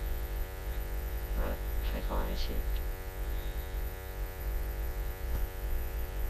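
Steady electrical mains hum with a ladder of overtones, the recording's constant background. A faint voice murmurs briefly one and a half to two and a half seconds in, and there is a single faint click about five and a half seconds in.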